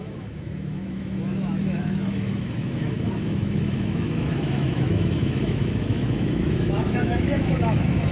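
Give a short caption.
Road traffic.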